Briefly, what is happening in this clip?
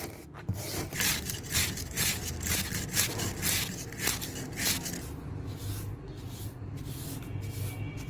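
Hand wire brush scrubbing rust off an old steel wrench.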